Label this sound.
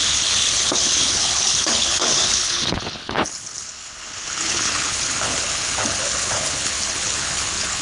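frying food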